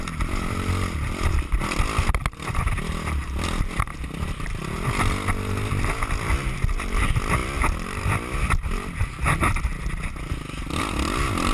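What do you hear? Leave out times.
Dirt bike engine running hard on a trail ride, its pitch rising and falling with the throttle and gear changes.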